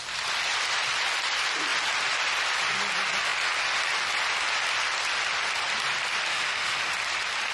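Live audience applauding: the clapping starts at once, swells to full within about a second, then holds steady and eases off a little near the end.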